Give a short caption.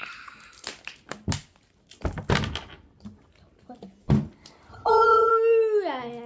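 Children drinking from plastic water bottles, with light crinkling of the bottles and several sharp knocks as they are handled and set on the table.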